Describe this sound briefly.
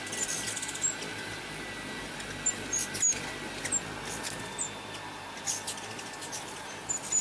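Ruby-throated hummingbirds squeaking and chipping around nectar feeders.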